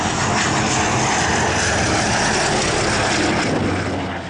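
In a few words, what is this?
aircraft engine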